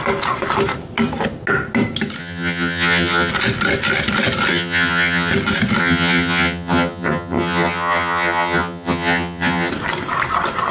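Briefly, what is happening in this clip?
A spoon stirring thick mayonnaise dressing in a glass bowl: wet, squelching strokes in a quick, irregular rhythm, with the spoon scraping and tapping against the glass.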